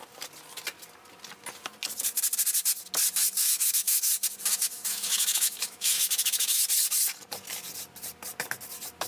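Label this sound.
sanding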